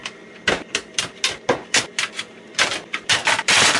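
A run of irregular clicks and knocks, then a louder, denser clatter near the end: a Commodore 64 motherboard and its shield sheet being handled and lifted out of the plastic breadbin case.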